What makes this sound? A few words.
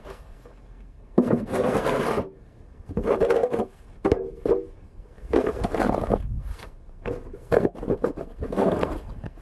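snow shovel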